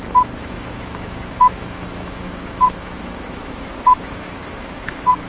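Stream current meter's signal as heard in the operator's earphones: five short, high beeps at an even pace of about one every 1.2 seconds, each marking turns of the revolving meter wheel, their rate giving the stream velocity.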